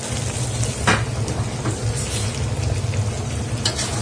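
Chicken pieces sizzling and bubbling in spiced oil and their own juices in an aluminium pot as the meat is braised down, with one sharp knock of a stirring spoon against the pot about a second in.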